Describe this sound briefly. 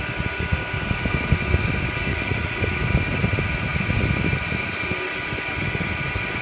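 Zortrax M200 3D printer running while it prints.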